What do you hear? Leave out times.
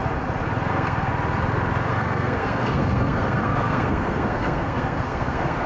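Yamaha R15 V3's single-cylinder engine running steadily at low road speed, mixed with wind noise over the microphone.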